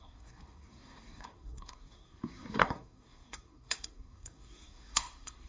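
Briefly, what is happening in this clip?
Small metal carburetor parts being handled and the choke (enrichment) plunger being threaded into the S&S Super B carburetor body by hand.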